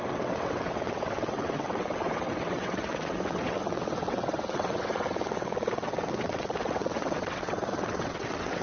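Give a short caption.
Two-seat tandem light helicopter (the Ranabot version of the Kompress) running close by with its rotor turning and hovering low: a steady rotor and engine noise, with the rotor downwash blowing across the microphone.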